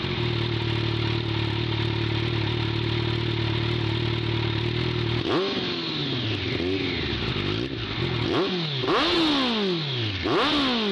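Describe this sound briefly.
Kawasaki Z1000's inline-four engine, breathing through a MASS carbon aftermarket exhaust, idling steadily while stationary. It is revved in two spells.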